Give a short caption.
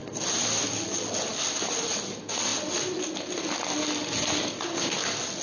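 Thin plastic shopping bag crinkling and rustling as it is handled and the grocery packets inside are shifted.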